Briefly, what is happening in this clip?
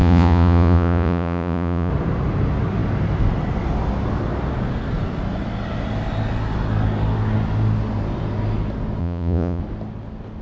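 Motor vehicle engine running close by in road traffic.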